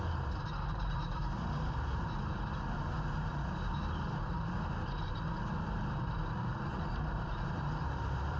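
Dirt-track stock car's engine running hard under racing throttle, heard from inside the stripped cockpit, its pitch rising and falling repeatedly as the driver works the throttle through the turns.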